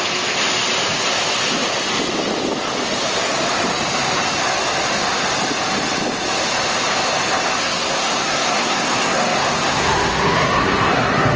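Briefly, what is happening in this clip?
Boeing 757-200's twin turbofan engines at take-off power, the jet blast hitting the microphone as a loud, steady rushing noise.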